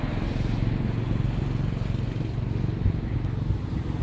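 Steady low rumble of outdoor road background noise, with no distinct events.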